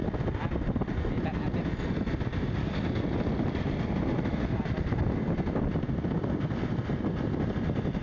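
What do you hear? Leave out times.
Motorcycle on the move: wind rushing over the microphone, with the engine running beneath it.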